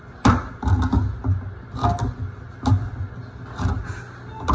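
Hand-held manual can opener being cranked around the rim of a metal can: a series of irregular clicks and clunks as the handle turns and the cutting wheel bites through the lid.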